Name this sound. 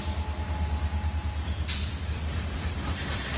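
freight train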